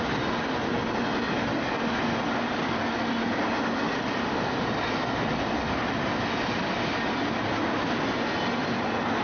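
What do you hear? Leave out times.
Wheels of a BNSF intermodal freight train's trailer- and container-laden cars rolling past on the rails: a loud, steady noise that does not let up.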